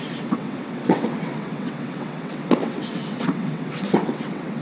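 Tennis ball struck back and forth by rackets in a baseline rally: three sharp hits about a second and a half apart, with fainter knocks of the ball bouncing on the court between them.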